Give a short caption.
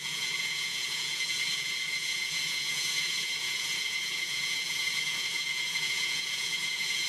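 F-15E Strike Eagle's twin Pratt & Whitney F100 turbofans running at idle: a steady, high-pitched jet whine over a constant hiss.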